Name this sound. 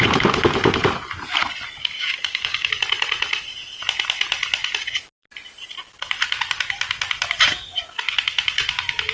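sanding pad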